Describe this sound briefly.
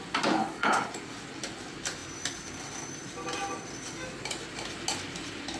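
Wire whisk beating egg, sugar and pastry-cream powder in a glass dish: rapid scraping and clicking of metal against glass.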